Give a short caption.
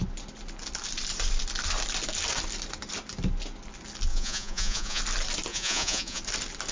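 Foil trading-card pack wrappers crinkling and rustling in repeated irregular bursts as they are handled, torn open and crumpled, with a few light clicks among them.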